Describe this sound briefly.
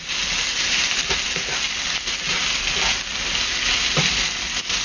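Sliced onions frying in hot mustard oil in a nonstick wok, a steady sizzle, with a wooden spatula scraping and tapping against the pan as they are stirred.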